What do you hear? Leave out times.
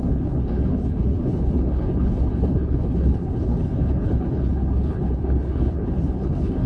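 Cabin noise of a Bombardier Dash 8 Q400 turboprop airliner taxiing after landing: a steady low drone from the engines and the ground roll.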